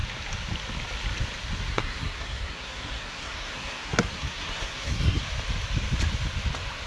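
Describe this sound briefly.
Wind buffeting the microphone in gusty low rumbles over a steady hiss.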